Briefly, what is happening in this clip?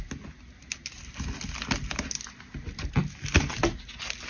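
Dried plaster clay shells cracking and crunching as fingers press and crush them.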